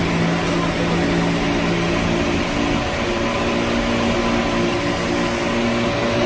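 Steady mechanical hum: several low droning tones over an even hiss, holding level throughout.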